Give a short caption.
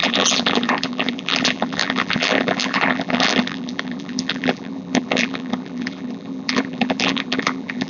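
A trading-card pack's wrapper being torn and crinkled by hand as the pack is opened.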